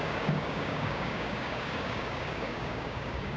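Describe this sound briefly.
Waves breaking on the shore with wind rushing over the microphone, a steady loud rush of noise.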